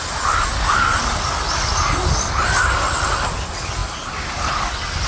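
Small RC mini truggies racing on a dirt track, their motors giving short rising and falling whines as they speed up and slow down through the turns, over a steady low rumble.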